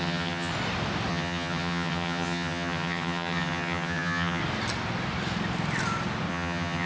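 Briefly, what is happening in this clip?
Outdoor ambience: a steady hiss and low hum, with a few brief, high chirping calls that fall in pitch, scattered through it.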